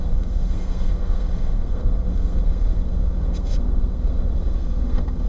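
Car engine idling steadily with a low hum, and a single sharp click near the end.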